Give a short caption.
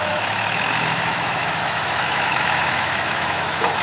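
Six-wheel diesel dump truck engine running and idling steadily.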